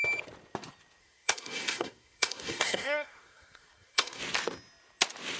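A shot-timer beep starts the stage. Then an AK-pattern rifle fires single shots at about one per second, and the steel targets at 100 yards ring back with a ding or clang after several of the hits.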